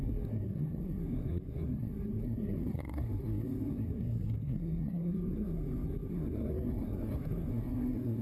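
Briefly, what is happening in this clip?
Lotus Elise SC's supercharged four-cylinder engine heard from inside the cabin, pulling hard on track.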